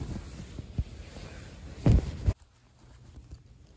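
Nylon sleeping-bag shell rustling and crumpling as a person crawls into the bag, with a few dull thumps about one and two seconds in.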